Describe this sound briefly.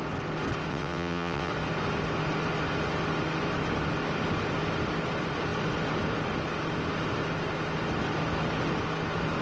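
A vehicle's engine and tyre-on-road noise heard from inside the cab while cruising at steady highway speed.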